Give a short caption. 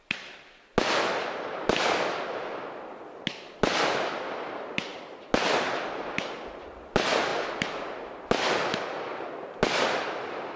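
Pyro King Buck Fever 200-gram consumer firework cake firing its shots of flaming balls one after another.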